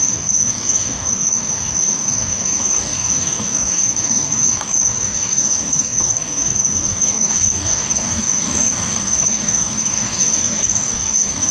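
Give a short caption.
Crickets trilling in a continuous high-pitched chorus that holds steady throughout.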